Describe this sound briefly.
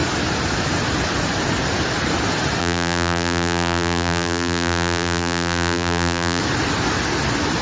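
Muddy flash-flood water rushing down a waterfall in spate. It is a loud, steady, unbroken noise of fast, churning water.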